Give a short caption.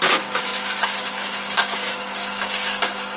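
A wooden spoon knocking and scraping against a stainless steel saucepan as sticky caramel popcorn is scraped out onto a baking tray: a string of irregular clicks, clatters and short scrapes, over a steady low hum.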